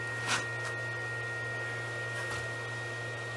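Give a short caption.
Hot-air rework station blowing steadily, a low fan hum under a thin high whine, while solder balls are reflowed on a BGA memory chip held in a reballing stencil.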